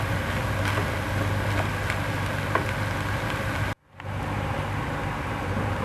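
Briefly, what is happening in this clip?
A steady low hum under soft, scattered clicks of a wooden spoon stirring shredded chicken filling in a nonstick pan.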